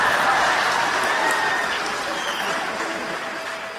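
Theatre audience applauding, the clapping dying away gradually.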